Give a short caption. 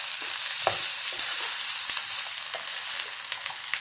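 Carrots and shredded cabbage sizzling steadily in hot oil in a wok, stirred with a spatula that scrapes and clicks against the pan now and then.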